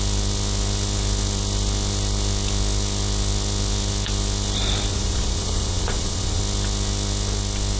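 Steady electrical hum and hiss from the recording setup, with one sharp click about three and a half seconds in and a fainter click a couple of seconds later.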